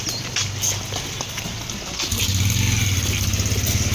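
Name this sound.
vehicle engine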